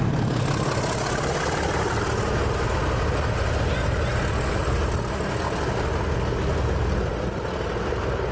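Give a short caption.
Two Colas class 37 diesel-electric locomotives, 37219 and 37254, passing under power: the deep running of their English Electric V12 diesels with the rumble of the train on the rails.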